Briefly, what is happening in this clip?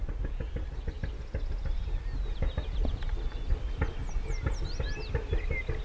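Outdoor dawn ambience: wind rumbling and crackling on the microphone.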